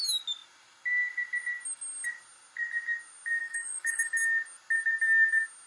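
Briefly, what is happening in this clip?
Morse code (CW) signal coming through a 4SQRP Ozark Patrol regenerative receiver: a high beat-note tone keyed on and off in dots and dashes, its pitch easing slightly lower as it goes.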